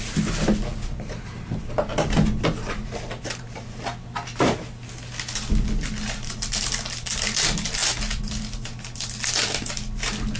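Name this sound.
plastic wrapper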